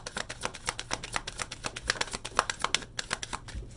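Deck of tarot cards being shuffled by hand: a quick run of crisp card flicks that thins out and stops about three and a half seconds in.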